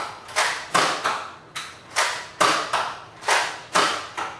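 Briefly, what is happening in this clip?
Nerf Elite Stratobow, a plastic toy bow, drawn and released over and over in quick succession.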